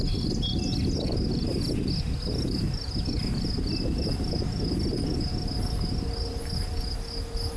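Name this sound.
cricket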